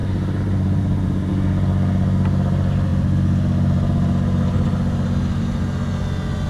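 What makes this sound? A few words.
motorcycle engine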